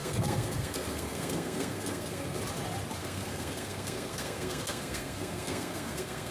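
Steady rain falling, with single raindrops now and then tapping sharply close to the microphone. A couple of low, soft sounds come about half a second in.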